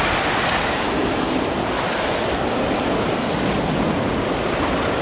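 Small Caribbean waves washing in and out on a sandy shore, a steady hiss of surf, with wind buffeting the microphone.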